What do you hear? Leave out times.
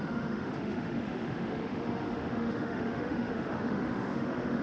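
Gwangju Metro Line 1 train heard from inside the car as it pulls out of a station and runs into the tunnel: steady wheel and running noise.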